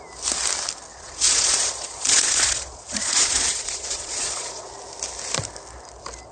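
Blue vinyl tape being pulled off its roll and wrapped around a birch trunk, in about four short rasping pulls in the first half, with one sharp click later on.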